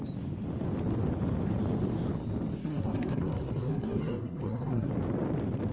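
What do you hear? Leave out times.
Wind buffeting the camera microphone.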